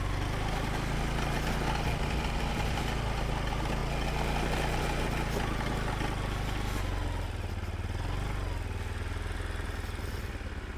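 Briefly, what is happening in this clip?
Motorcycle engine running while the bike is ridden.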